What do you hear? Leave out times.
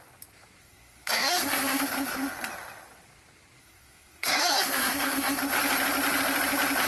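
Mercury 200 V6 two-stroke outboard on a cold start after three months sitting.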